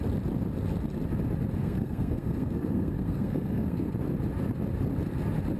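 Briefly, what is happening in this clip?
Steady, loud wind rushing and buffeting over a bicycle-mounted action camera's microphone while riding along at speed, mixed with tyre-on-road noise.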